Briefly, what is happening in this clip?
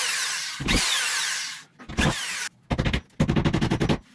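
Corded power screwdriver whirring in three short runs, each starting with a sharp hit, as it drives screws into drywall.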